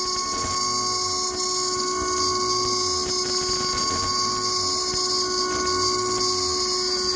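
CNC router spindle turning at 22,000 RPM, its carbide end mill cutting an adaptive-clearing pocket in aluminium. It makes a loud, steady high whine with cutting noise, over a lower hum that rises and falls in pitch about once a second as the tool loops through the pocket.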